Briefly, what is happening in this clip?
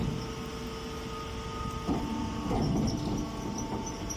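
Hydraulic hay press baler running with a steady machine hum.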